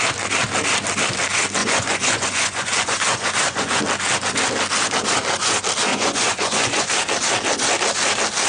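Onion being grated on a flat stainless-steel hand grater: quick, regular rasping strokes, several a second, as the onion is rubbed back and forth across the metal teeth.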